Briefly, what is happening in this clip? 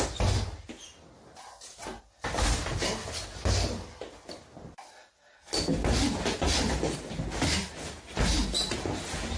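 Punches and strikes thudding on a freestanding heavy bag, in quick flurries of many hits with short silent gaps between them.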